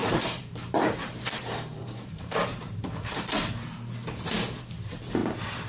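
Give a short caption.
Keys dragged along the packing tape of a cardboard box to slit it open.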